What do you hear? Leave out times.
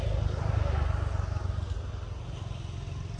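A motor vehicle passing.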